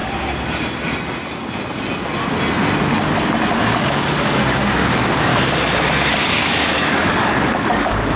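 City tram running on street rails, mixed with steady street traffic noise from passing cars.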